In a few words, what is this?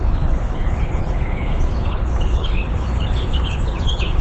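birds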